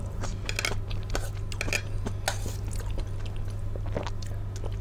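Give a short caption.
A person chewing and eating chicken rice porridge close to a clip-on microphone, with a metal spoon clinking and scraping on a plate now and then. A steady low hum runs underneath.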